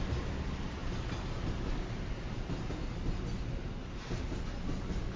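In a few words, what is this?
freight train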